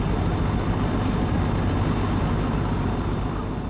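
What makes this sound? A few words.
forage harvester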